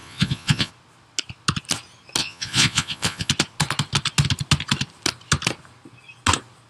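Typing on a computer keyboard: a quick, irregular run of keystrokes, then a single louder keystroke about six seconds in.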